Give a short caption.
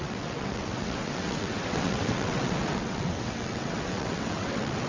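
Sea surf washing against a rocky shore.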